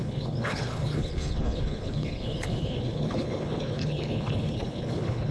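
Rumbling handling noise on the microphone: a run of loud low bumps lasting about a second, starting about a second in, as a hooked bass is gripped and shaken close to the camera while the lure is worked out. A faint steady low hum lies underneath.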